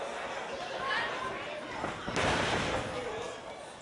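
Crowd chatter in a hall, with one sharp, loud impact from the wrestling ring about two and a half seconds in, briefly ringing in the room.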